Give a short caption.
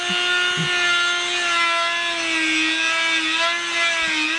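Dremel rotary tool with a sanding drum running at a steady high whine as it sands out the inside of a model tank road wheel's centre bore, enlarging it so the ball bearing can seat.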